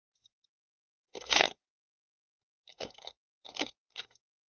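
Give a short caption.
Foil wrapper of a trading card pack being torn open and crinkled: a handful of short crackling rustles.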